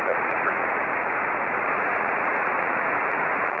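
Single-sideband receiver audio of an HF transceiver between calls: a steady band-noise hiss with the high end cut off by the receive filter, with faint traces of distant voices in it. Just before the end a replying station's voice starts to come up out of the noise.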